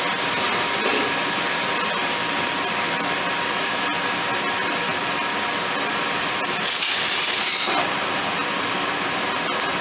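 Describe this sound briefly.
A blacksmith's forge air blower running steadily.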